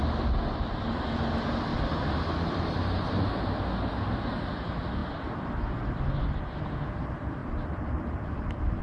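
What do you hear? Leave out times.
Steady road traffic noise: cars running and passing through a junction, a continuous low rumble with no single standout event.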